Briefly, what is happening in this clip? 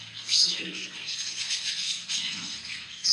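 Many caged birds chirping and calling over one another in a dense, continuous chatter of short high calls.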